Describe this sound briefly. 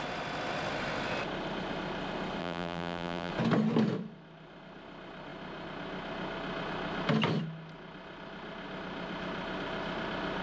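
TYM T654 tractor's diesel engine running as its grapple carries concrete blocks and dumps them.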